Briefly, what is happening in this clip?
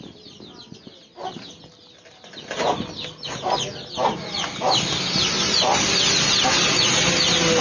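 Backyard chickens clucking.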